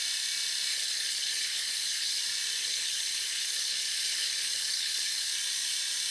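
Milling machine spindle running with a small end mill cutting a round metal part, likely a bearing cover. It gives a high, steady whine of many tones with little low end, and changes abruptly near the end to a fuller, lower machine noise.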